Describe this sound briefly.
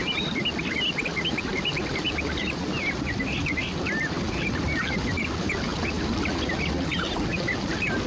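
Waterfall water running steadily.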